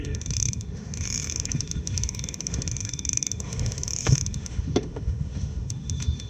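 Fishing reel being cranked to play a hooked bass on light line: a soft whir over a low rumble, with a few light clicks toward the end.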